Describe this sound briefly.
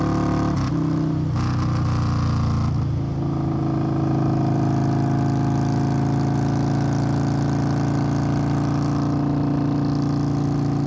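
Indian Scout Bobber's V-twin running through a Hacker Custom Mayhem aftermarket exhaust while riding, a deep steady exhaust note that rises and falls with the throttle.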